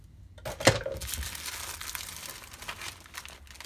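Clear plastic bag crinkling as it is handled and opened and packets of coffee and tea are pulled out of it, with one sharp snap about half a second in.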